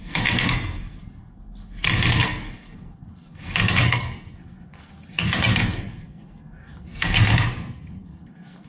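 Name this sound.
block and tackle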